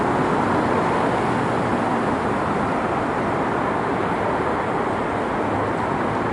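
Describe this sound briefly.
Steady street traffic noise on a wet road: a constant hiss from vehicles moving over rain-wet asphalt, with no distinct engine or horn standing out.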